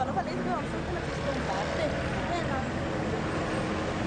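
Busy street ambience: steady traffic noise with scattered chatter from several voices.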